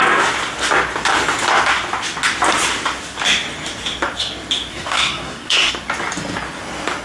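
Handling noise from a motorcycle helmet being turned over in the hands: irregular rustles, light knocks and scrapes of the shell and padding, with two sharper clicks in the middle, thinning out toward the end.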